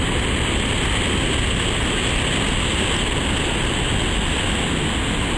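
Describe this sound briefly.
Heavy storm swell breaking and surging over a rock wall: a loud, steady rush of churning whitewater.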